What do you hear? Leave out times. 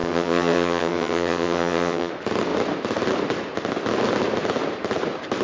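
Consumer fireworks in a dense barrage: a nearly unbroken run of launches, bangs and crackling.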